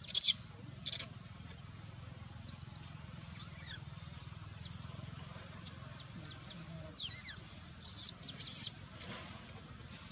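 Newborn macaque giving short, high-pitched squeaking cries, about seven scattered calls, most falling in pitch, over a low steady hum.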